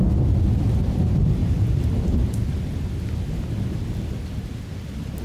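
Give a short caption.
Rolling thunder over steady rain.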